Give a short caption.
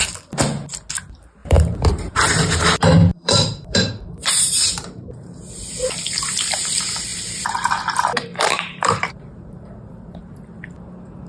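Close-miked kitchen sounds in quick succession.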